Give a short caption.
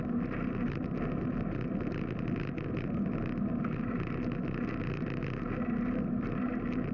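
Wind buffeting the bicycle-mounted camera's microphone, mixed with tyre noise on a concrete alley, as a bicycle rolls off from a stop and cruises at about 13 mph. The noise is loud and steady, with a low hum and frequent small knocks and rattles over bumps.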